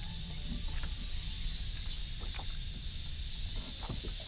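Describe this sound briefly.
Steady, high-pitched chorus of summer cicadas from the surrounding woods, pulsing slightly, over a low rumble.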